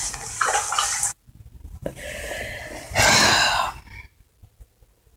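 A person sighing once, an exhale lasting about a second just after three seconds in; the rest is near silence.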